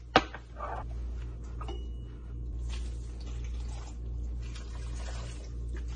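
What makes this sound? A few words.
pouring liquid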